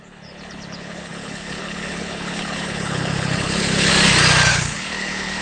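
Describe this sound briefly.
Honda CRF300L's single-cylinder engine running as the trail bike rides toward and close past, growing steadily louder.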